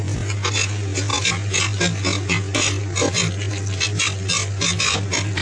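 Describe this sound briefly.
Cooking spoon scraping and knocking against a pan while stirring macaroni with sauce.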